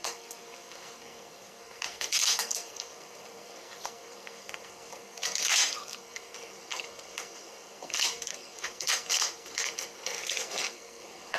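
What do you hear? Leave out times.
Irregular clicks, cracks and knocks of ice cubes being worked out of a plastic ice cube tray.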